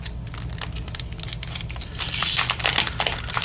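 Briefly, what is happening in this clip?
Clear plastic crinkling and crackling as a packet of papers is slid out of its plastic sleeve and a stiff printed acetate sheet is flexed by hand.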